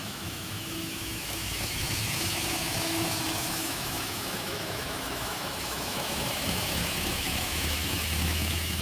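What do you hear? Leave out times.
N-gauge model trains running on the layout's track: a steady hiss of wheels and motors that swells and fades several times as trains pass close by.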